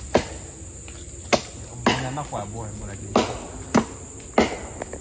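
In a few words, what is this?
chopping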